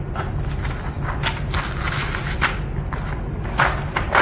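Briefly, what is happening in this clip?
Handling noise of keyboard parts and a packaging box on a desk.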